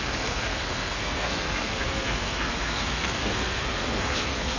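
Outdoor ambience: a steady hiss with a few faint, short high chirps scattered through it.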